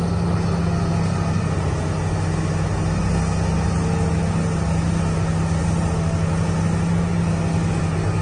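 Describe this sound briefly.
Diesel engine of a Hitachi hydraulic excavator running steadily under working load while the arm and bucket dig and move soil, its note shifting a little as the hydraulics take up and ease off load.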